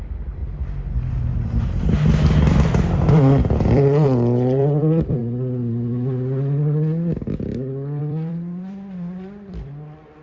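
Ford Fiesta rally car approaching at full throttle and passing close, with a rush of tyre and snow noise as it goes by. It then accelerates away through several gear changes, with a few sharp cracks at the shifts, and fades into the distance.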